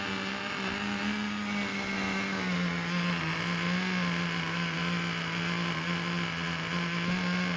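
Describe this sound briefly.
Small nitro (glow-fuel) engine of an RC monster truck running steadily at a high idle.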